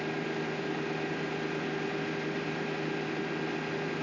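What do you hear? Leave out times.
TYM T25 compact tractor's 25 hp diesel engine running steadily under the load of a loader-mounted hydraulic auger drilling into hard clay.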